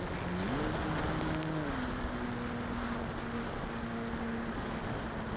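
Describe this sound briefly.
Radio-controlled model airplane's motor heard from a camera on board, over steady wind rush. Its pitch steps up and down as the throttle is opened and cut back.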